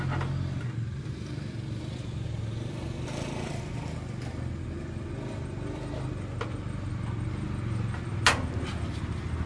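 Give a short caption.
An engine idling steadily as a low hum.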